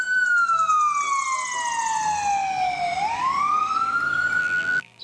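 Ambulance siren in a slow wail: the pitch rises, slides slowly down over about three seconds, then rises again before cutting off suddenly near the end.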